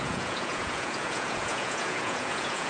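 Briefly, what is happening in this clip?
Heavy rain falling steadily: an even hiss with scattered sharper ticks of drops striking close by.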